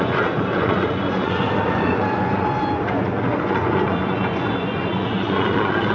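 Belt-driven sugarcane juice machine running, its ridged stainless-steel rollers crushing a stalk of sugarcane with steady mechanical noise.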